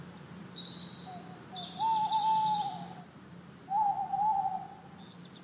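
Owl calling: two drawn-out, wavering calls of about a second each, the first about one and a half seconds in and the second about three and a half seconds in, with faint high bird chirps behind.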